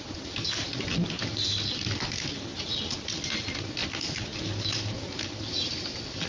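Typing on a computer keyboard: irregular key clicks, a few a second, with short pauses between runs.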